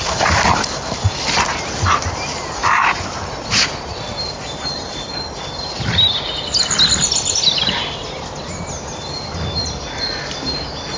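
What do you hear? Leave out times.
Two big dogs play-fighting on grass, faint: scattered scuffles and brief dog vocal noises in bursts, with quiet stretches between.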